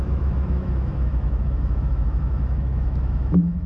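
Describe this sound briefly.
Heavy machinery engine running steadily.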